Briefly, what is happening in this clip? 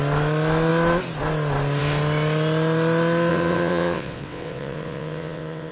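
An engine accelerating hard through the gears.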